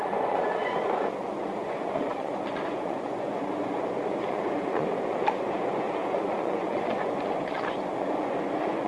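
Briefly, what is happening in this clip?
Automated bakery dough-handling machinery running: a steady mechanical noise.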